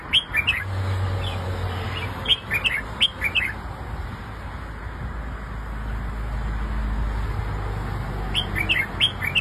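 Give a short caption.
Red-whiskered bulbul singing.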